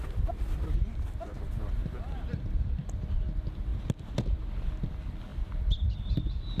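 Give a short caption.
Football being kicked and caught in a goalkeeper drill.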